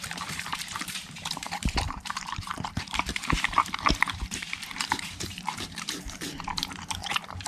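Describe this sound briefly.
Border collie eating moist food from a bowl: steady wet chewing and slurping with many small, irregular clicks.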